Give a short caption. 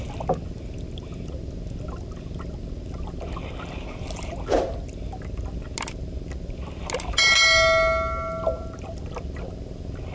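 Steady sea and wind noise aboard a small banka, with a few sharp knocks and one short ringing metallic clink.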